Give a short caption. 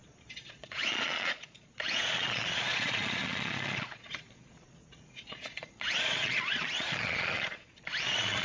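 Makita cordless earth auger boring into packed dirt.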